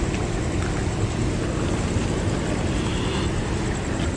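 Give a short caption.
Steady low rumbling noise, with a few faint clicks early on.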